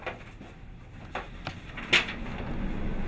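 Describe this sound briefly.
A few light knocks and clicks.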